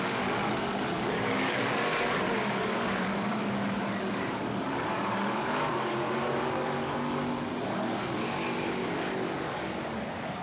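A pack of BriSCA F1 stock cars' V8 engines racing, loud and continuous, their pitch rising and falling as the cars power through the turns.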